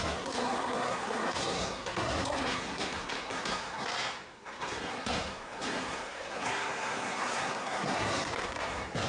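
Skateboard wheels rolling over the ramp and floor, broken by several sharp clacks and thuds as the board hits the ground and the rider bails.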